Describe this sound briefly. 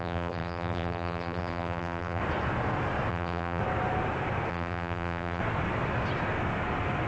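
Boeing 737-700's CFM56-7B jet engines running at idle while the airliner taxis: a steady rush with a low rumble.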